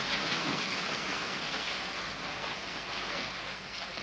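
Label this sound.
water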